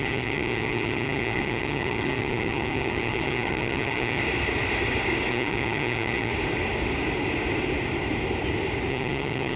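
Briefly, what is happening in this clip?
Steady outdoor background hiss with no distinct calls, splashes or other events.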